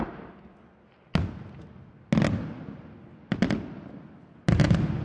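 Aerial firework shells bursting, five sharp bangs about one a second, some doubled, each fading away slowly in echoes.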